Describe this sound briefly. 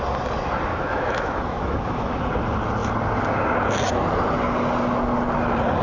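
Steady roadside rumble of motor vehicles with a low engine hum that comes and goes, and a few light clicks.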